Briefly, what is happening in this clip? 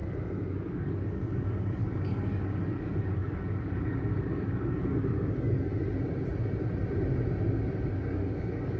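Steady low rumble of a car driving at highway speed, heard from inside the cabin.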